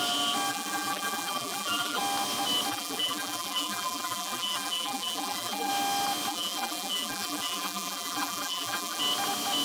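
Creality CR-6 SE 3D printer's stepper motors singing in several steady tones that shift in pitch every fraction of a second as the print head moves and probes point after point across the bed during automatic bed leveling.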